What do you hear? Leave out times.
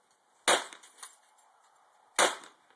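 Gunshots.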